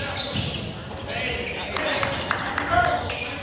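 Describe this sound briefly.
Basketball dribbled and bouncing on a hardwood gym floor, with indistinct voices of players and spectators echoing in the hall.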